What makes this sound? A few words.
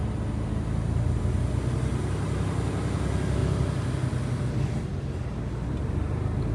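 truck engine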